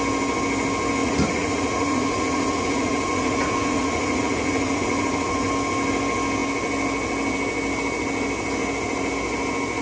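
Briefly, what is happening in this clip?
A small electric motor whining steadily.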